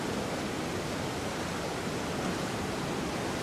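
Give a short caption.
Steady, loud hiss of steam escaping from the standing 01 202 Pacific steam locomotive, even and unbroken throughout.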